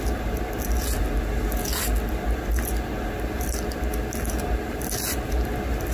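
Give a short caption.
Blue-tongued skink chewing a piece of apple, with faint, irregular crunches.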